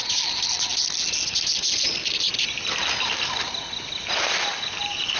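Night-time rainforest insect chorus: many insects chirping and trilling in quick, high-pitched trains. A soft wash of noise rises under it for a second or two about three seconds in.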